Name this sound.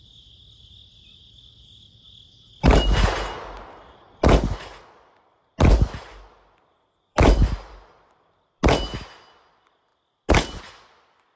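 pistol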